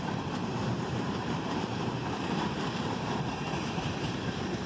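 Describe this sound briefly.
Freight train of tank cars rolling slowly past, a steady rumble and clatter of steel wheels on the rails.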